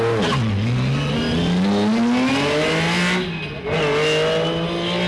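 Lancia Stratos rally car's Ferrari Dino V6 engine revving hard under acceleration. A quick rise and fall in pitch comes at the start, then a long climbing pitch that breaks with a gear change about three and a half seconds in and climbs again.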